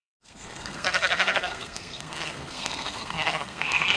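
A large flock of Icelandic sheep bleating, several voices overlapping, as they are driven into the round-up fold. It comes in suddenly about half a second in.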